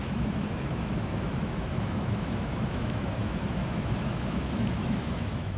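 Kaaterskill Creek's water rushing over rocks in small cascades, a steady rushing noise.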